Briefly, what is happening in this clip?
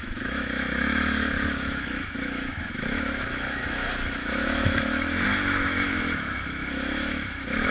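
Dirt bike engine running and revving up and down while riding a rough forest trail, heard from a helmet-mounted camera, with frequent knocks and rattles from the bumps.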